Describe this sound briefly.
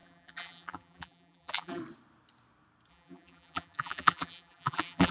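Typing on a computer keyboard.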